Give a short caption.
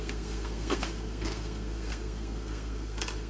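Close-miked chewing and crunching of crispy fried chicken, heard as scattered short crackles and clicks over a steady low hum.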